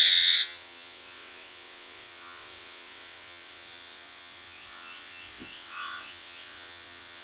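A short, rapid, high trill of about half a second at the start, then a few faint chirps and small clicks: animal calls played from a mobile phone's speaker.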